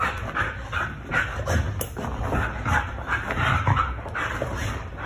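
A husky making short, soft whines and huffs during rough play with a person's hands, coming irregularly, a couple each second.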